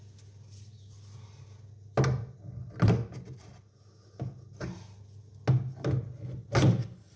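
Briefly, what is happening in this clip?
Adjustable spanner tightening the nut on a bath tap's braided flexi connector: irregular metallic clunks, knocks and scrapes as the spanner is set on the nut, turned and refitted.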